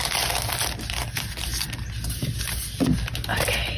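Clear plastic sleeve crinkling and rustling as a sticker sheet is pulled out of it, with a single soft knock about three seconds in as the sheet is set down on the table.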